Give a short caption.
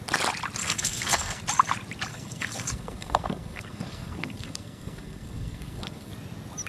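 Water sloshing and splashing.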